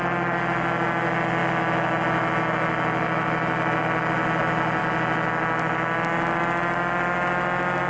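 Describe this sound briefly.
Light aircraft's piston engine and propeller droning steadily in flight, mixed with wind rush.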